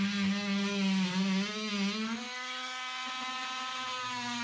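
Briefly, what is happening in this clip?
Handheld electric power tool running continuously under load. Its motor pitch sags and recovers several times as it bites into the work.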